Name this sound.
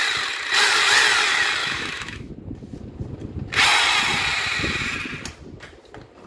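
rotary hammer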